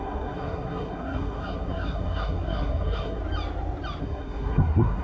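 A gull calling in a fast run of about a dozen yelping notes, about three a second, over a steady low rumble from the distant helicopter. Two sharp knocks come near the end.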